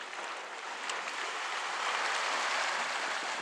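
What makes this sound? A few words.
hot spring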